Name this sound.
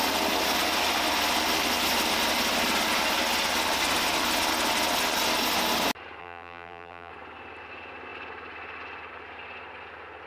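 helicopter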